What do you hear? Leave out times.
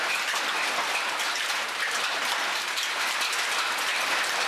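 Heavy rain mixed with hail falling in a thunderstorm core, a dense, steady clatter of drops and hailstones striking pavement and ground.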